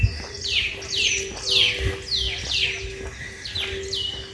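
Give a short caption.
Small birds calling in park trees.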